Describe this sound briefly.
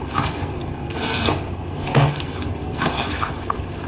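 A hand squishing raw chicken pieces through a thick, wet marinade of cornflour, egg and chilli powder in an aluminium pot. A few sharp knocks against the pot's metal come through.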